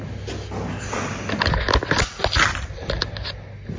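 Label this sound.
metal clinking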